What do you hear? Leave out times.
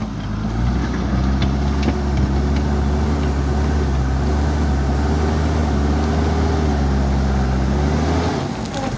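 JCB 3DX backhoe loader's diesel engine running under working load while it digs and pushes dirt and rock.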